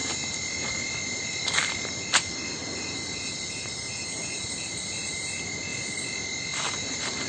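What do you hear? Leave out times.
Night crickets and other insects trilling in steady high-pitched tones.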